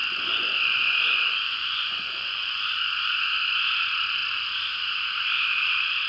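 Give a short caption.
Steady, dense chorus of many frogs calling at once, with no pause.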